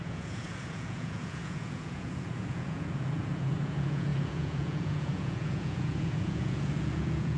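Steady low rumble and hiss of road traffic, growing a little louder about a third of the way in.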